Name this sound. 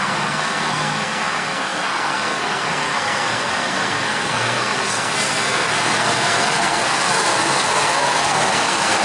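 ambient noise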